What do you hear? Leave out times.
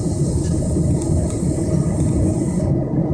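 Steady low rumble of a passenger train running, heard from inside the coach.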